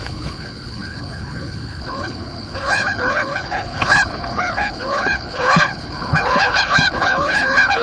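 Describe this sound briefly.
A flock of Canada geese honking, many calls overlapping. The honking grows louder and busier as the flock comes in.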